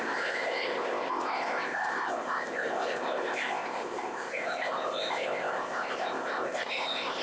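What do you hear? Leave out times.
Crowd chatter: many people talking at once in a steady babble, with no single voice standing out.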